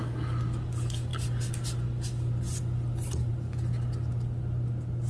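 Trading cards handled quietly, with a few faint clicks, over a steady low hum.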